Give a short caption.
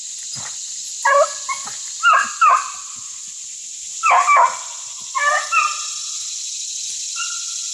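Rabbit-hunting dogs barking in the brush, about a dozen pitched barks in short clusters, typical of a pack giving mouth on a rabbit's trail.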